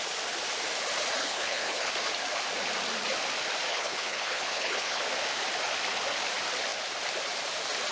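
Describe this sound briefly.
Small waterfall splashing over a rock ledge into a creek pool.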